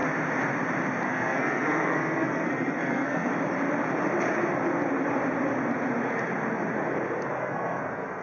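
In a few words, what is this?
subway train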